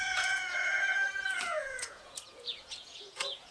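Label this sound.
rooster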